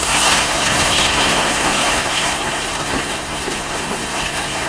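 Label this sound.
engine pre-oiler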